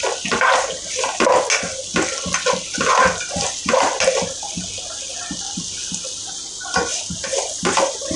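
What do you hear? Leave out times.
A spatula stirring sliced onions and green chilies in a non-stick pan, with many short knocks and scrapes against the pan. Underneath is a light, steady sizzle of the onions frying in oil.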